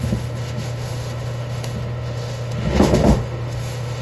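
A steel hitch ball mount is handled and set down on a wooden workbench, giving a short cluster of knocks about three seconds in. A low steady hum runs underneath.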